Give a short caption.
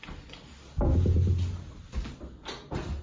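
Scattered household knocks and thumps: a few light clicks.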